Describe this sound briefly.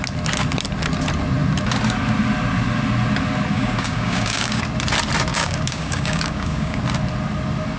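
Steady low kitchen hum under the crinkle and rustle of paper wrappers and clicks of handling as burgers are wrapped and packed into molded pulp takeout boxes.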